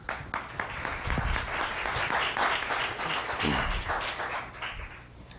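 Audience applauding: a few scattered claps swell into steady applause that dies away about four and a half seconds in.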